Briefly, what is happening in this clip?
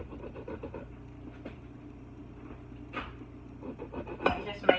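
Kitchen handling sounds at a counter: small clicks and knocks of packages and produce being moved.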